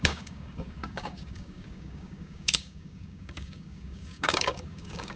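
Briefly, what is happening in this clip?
Irregular sharp cracks of dry sticks and driftwood being snapped and chopped, over a steady low rumble.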